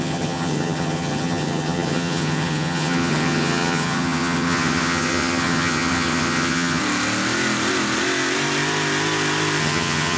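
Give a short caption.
Pulling vehicle's engine running hard at high revs, its pitch rising and falling.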